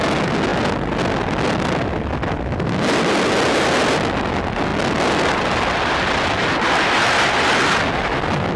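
Skydiving freefall wind rushing over the camera's microphone: a loud, steady rush of air, strongest in the middle and thinning in its highest part near the end.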